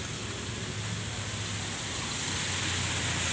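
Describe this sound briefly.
Steady rain falling on the street and on parked vehicles, as an even hiss.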